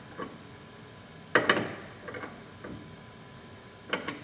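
Light clicks and short scraping rattles of a small hand tool tightening a tie-down hook into a pickup's bed wall, spread irregularly, the loudest about one and a half seconds in.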